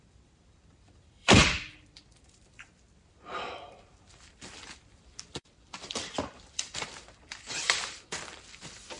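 A traditional recurve bow loosed once, about one and a half seconds in: a single sharp snap of the bowstring with the thunk of the arrow striking the target. It is followed by softer rustling and light clicks of arrows being handled and nocked.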